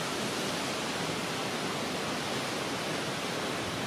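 Steady breeze blowing across open water, heard as an even rushing hiss with no separate sounds standing out.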